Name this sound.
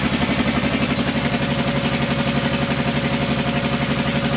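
diesel engine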